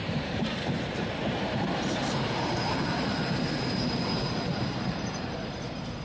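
An older Konstal tram rolls past close by on steel rails, its wheels rumbling and knocking. From about two seconds in comes a thin, high wheel squeal.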